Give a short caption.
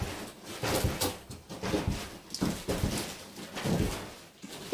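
Large cardboard refrigerator box being shuffled across a wooden floor, its corners scraping and knocking in a run of irregular thumps, mixed with footsteps.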